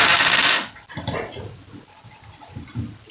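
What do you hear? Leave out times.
K'nex plastic rods and connectors clicking and snapping together under the fingers during hand assembly.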